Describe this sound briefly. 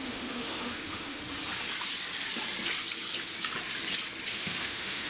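Kitchen faucet running water into a white fireclay apron-front sink: a steady splashing rush.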